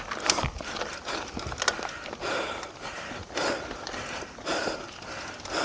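Mountain bike rolling down a dirt singletrack: tyres crunching over the packed dirt and the bike knocking over bumps, a few sharp knocks in the first second. Over it, the rider's hard breathing comes in regular breaths about once a second.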